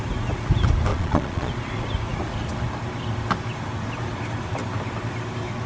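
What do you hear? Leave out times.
A few light plastic clicks and knocks as the glove box damper strut is handled at its mount, over a steady low hum.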